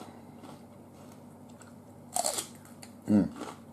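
A crisp bite into a raw celery stalk: one short crunch a little past halfway.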